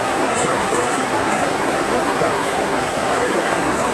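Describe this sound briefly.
Steady hiss of a quiet forest.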